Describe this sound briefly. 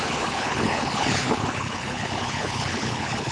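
Motorcycle running at road speed, its engine note under a steady rush of wind and road noise, with surrounding traffic.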